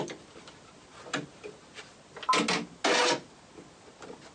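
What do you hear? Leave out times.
Short mechanical clicks and rattles from rethreading a needle on a Brother PR 655 multi-needle embroidery machine.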